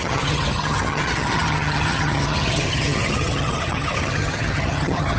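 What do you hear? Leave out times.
Steady wash of gently running water.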